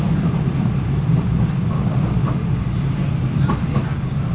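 Blackpool tram running along the line, heard from inside the car: a steady low rumble of the wheels and running gear on the rails, with a few faint clicks and rattles.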